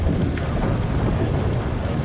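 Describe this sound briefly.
Wind rushing over the microphone of a GoPro mounted on a moving tandem bicycle: a steady low rumble with a few faint ticks now and then.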